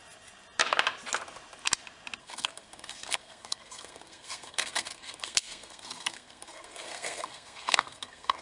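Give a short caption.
Old fuel lines being pulled out of a Poulan chainsaw's plastic housing by hand: irregular clicks, taps and rustles of small plastic parts and tubing being handled.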